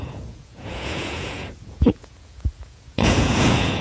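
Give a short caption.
A person snoring extremely loudly in sleep.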